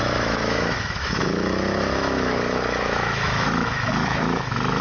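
Quad bike (ATV) engine revving up and down as it is ridden, with brief drops in throttle about a second in and again near the end.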